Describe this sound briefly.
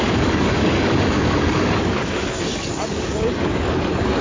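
Freight train's cars rolling past: a steady, loud noise of steel wheels on the rails, with no horn.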